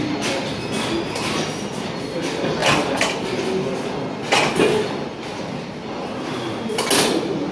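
Gym background with a few sharp metal clanks of weights, the loudest a little before the end.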